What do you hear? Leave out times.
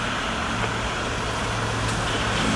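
A vehicle engine running steadily with a low, even hum.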